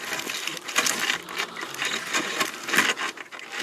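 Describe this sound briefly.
Boots crunching and shuffling in deep snow in several short bursts as a man works around a pile of pine logs. A few light knocks of wood are among the crunches.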